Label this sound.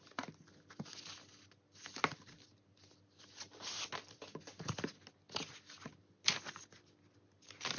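handling noise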